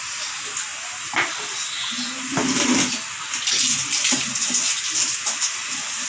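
A metal ladle stirring a pot of mung bean soup: wet sloshing over a steady hiss, a sharp clink of the ladle on the pot about one and a half seconds in, and a run of clinks and rattles in the second half.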